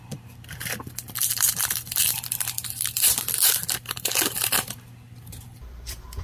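An Upper Deck hockey card pack's foil wrapper being torn open and crinkled, a run of sharp crackles for about four seconds that stops about four and a half seconds in.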